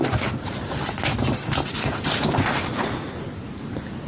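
Hands rummaging in an opened cardboard box: scattered rustles, scrapes and light knocks of cardboard and packaging, dying down about three seconds in.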